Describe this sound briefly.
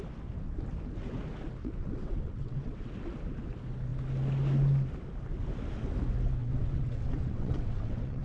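Wind buffeting the microphone, with choppy lake water lapping against a concrete shore.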